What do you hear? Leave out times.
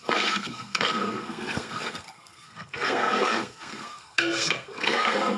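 A long metal spoon stirring and scraping chicken biryani rice in a large metal pot, a run of irregular rasping strokes against the pot.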